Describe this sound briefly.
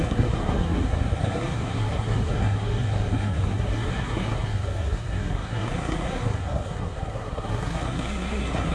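Motorcycle engine running steadily while riding at low speed on a gravel lane.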